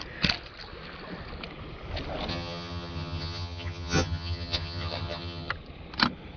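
Water lapping against the hull of a plastic sit-on-top kayak at sea, under a steady wash of wind and water, with a few sharp knocks, the loudest about four seconds in.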